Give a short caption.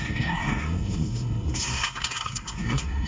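Light clicks and taps of a fan's rotary speed switch and its wires being handled during soldering, with chickens clucking in the background.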